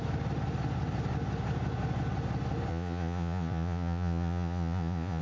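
An engine idling steadily, with a fast, even low pulse.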